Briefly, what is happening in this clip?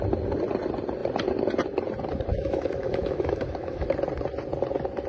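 Skateboard wheels rolling over smooth stone tile paving: a steady rolling noise, broken by scattered sharp clicks and knocks from the board.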